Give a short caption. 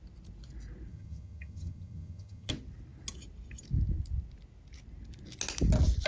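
Steel surgical instruments clicking: a needle driver's ratchet catching and releasing and forceps tips meeting as sutures are placed.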